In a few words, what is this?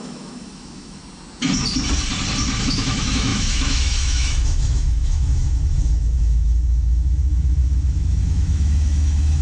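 truck engine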